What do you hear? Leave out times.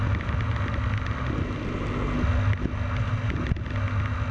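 Motorcycle engine running at steady road speed under heavy wind rush on the camera microphone. The engine note holds steady.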